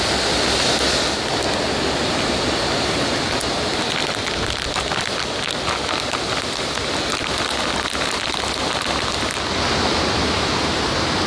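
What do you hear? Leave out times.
Plastic pancake-mix pouch being torn open, handled and rustled in short crackles.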